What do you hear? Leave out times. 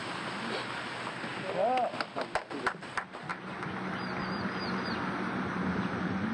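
A golf tee shot.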